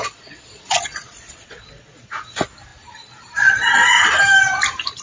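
A rooster crows once, faintly, about three and a half seconds in, a call of about a second and a half; the rest is near silence with a few light clicks.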